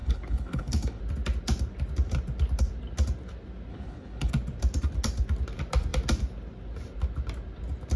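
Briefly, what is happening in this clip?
Typing on a Logitech K380 compact Bluetooth keyboard, its round low-profile scissor keys giving a fast, irregular stream of soft clicks and taps, with a few louder keystrokes standing out.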